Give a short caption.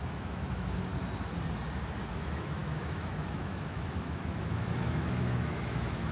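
Steady city street traffic: scooters and cars passing along the road, rising and easing as they go by.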